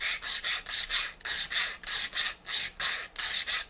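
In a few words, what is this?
file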